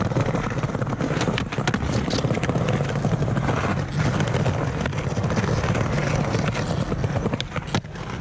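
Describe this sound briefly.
Skateboard wheels rolling over paving, a steady rumble broken by frequent clicks and knocks.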